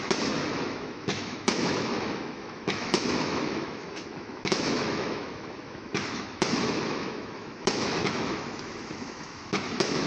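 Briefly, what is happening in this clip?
Fireworks display, aerial shells bursting overhead with dense continuous crackling.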